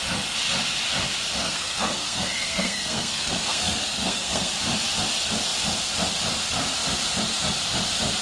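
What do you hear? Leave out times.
Steam locomotive exhaust from a departing train worked by LMS Jubilee 5690 Leander and Black Five 45407.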